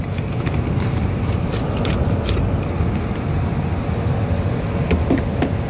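Papers crinkling and rustling as a stack of papers is handled and pulled out of a car's glove box, with scattered sharp crackles, over a steady low rumble.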